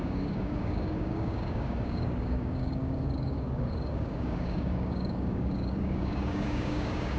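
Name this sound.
traffic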